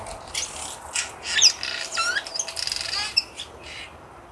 Soundscapes > Nature
California birds recorded at my art studio warehouse space in the Redwoods, birds in a nest as i sit below and gaze at the sky. Recorded with my Tascam dr-05 field recorder, I wll upgrade recorders soon i promise, for now its not too bad!